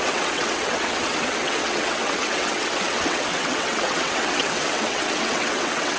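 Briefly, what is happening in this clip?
A stream running steadily, an even rush of water.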